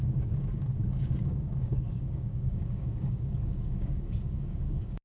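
A car's engine and tyre noise heard from inside the cabin while driving: a steady low rumble that cuts out for a moment near the end.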